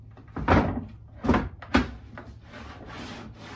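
Wooden crosscut sled, its sides freshly rubbed with machine wax, slid along the table saw bench: three loud knocks in the first two seconds, then a steady wood-on-wood rubbing.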